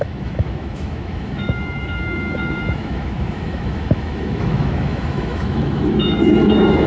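Seattle Link light rail train approaching through the tunnel into an underground station, its low rumble growing steadily louder. It sounds a horn, one held note about one and a half seconds in, then a few short notes near the end, with a few sharp clicks from the rails in between.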